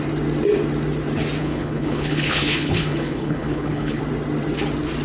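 Kale leaves rustling and crinkling as they are pressed by hand into plastic Magic Bullet blender cups, with a single light knock about a second in, over a steady low hum.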